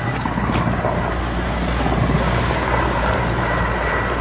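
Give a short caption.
Steady low engine drone with a deep rumble, with faint scattered clicks over it.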